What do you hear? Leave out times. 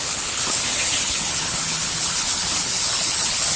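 Potato slices frying in hot oil in a stainless-steel chip fryer.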